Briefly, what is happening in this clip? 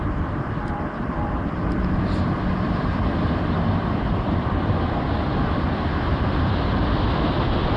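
Steady road traffic noise: cars running and passing through a junction, a continuous low rumble with no single standout event.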